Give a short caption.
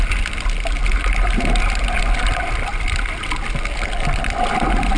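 Muffled water sound picked up by a GoPro in its waterproof housing just below the surface.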